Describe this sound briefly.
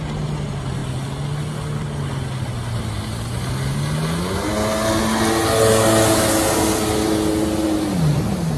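1998 Sea-Doo GS 720 jet ski's two-stroke twin engine running on the water.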